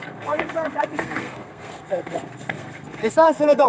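Voices calling out without clear words, loudest in a short burst near the end, over a steady low hum.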